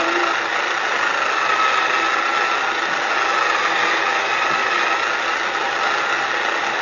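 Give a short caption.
Small electric motor of a mini pottery wheel running steadily while clay is shaped on it, a steady whine that wavers slightly in pitch.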